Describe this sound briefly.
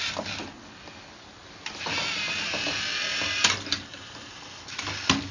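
LEGO Mindstorms robot's motors whirring in spurts as it drives and works its attachments, with clicks and knocks of LEGO parts striking the mission models. The whirring stops and starts several times, with short quiet gaps between moves.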